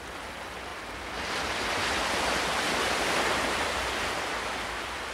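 Soft ocean surf washing onto the shore: a wave swells up about a second in, then slowly ebbs away.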